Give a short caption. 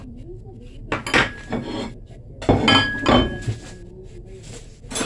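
A metal kitchen utensil clinking and scraping against a stainless steel pan.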